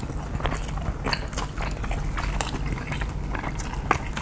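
Close-miked chewing of crisp fried birria tacos, with irregular small crunches and mouth clicks.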